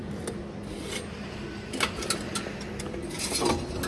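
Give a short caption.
Subway ticket vending machine dispensing a ticket card and coin change into its metal outlet tray. Bursts of rubbing and scraping follow as fingers pull the card and coins out of the tray.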